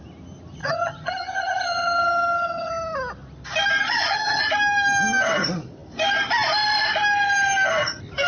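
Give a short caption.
Rooster crowing over and over.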